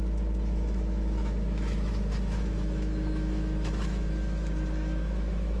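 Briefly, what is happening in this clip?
Diesel engine of earthmoving machinery running steadily with a deep rumble.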